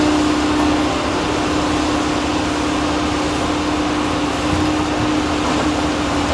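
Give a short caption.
Tigercat 234B knuckleboom log loader's diesel engine running steadily under hydraulic load as it swings its grapple.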